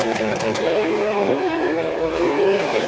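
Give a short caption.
Twin-turbocharged 572 cubic-inch Chrysler Hemi V8 of a 1968 Dodge Charger being driven hard, revving up and down through several sweeps in pitch after a quieter start.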